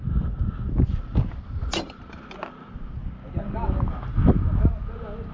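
Walking footsteps and thumps from a body-worn camera on a construction site, with a sharp metallic clink about one and a half seconds in and smaller clicks after it, over a faint steady high whine.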